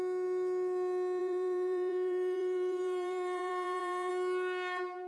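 A single long note blown on a horn-like wind instrument, held loud and steady at one pitch, then fading out near the end.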